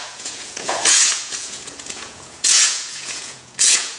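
Stainless steel blade of a Schrade PH2W fixed-blade knife slicing through a sheet of printer paper in four quick strokes. Each stroke is a crisp, sudden rasp that fades quickly. The blade cuts through the paper cleanly, the sign of a very sharp edge.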